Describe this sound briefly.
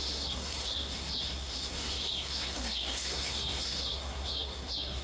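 Thick prime rib steak sizzling in a very hot skillet during blackening, a steady run of small irregular crackles and pops as the butter and seasoning brown into a crust.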